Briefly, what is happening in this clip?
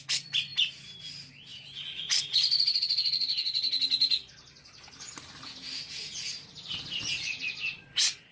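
Cucak jenggot (grey-cheeked bulbul) calling over and over while bathing: runs of quick chattering notes and short trills, with brief pauses between them.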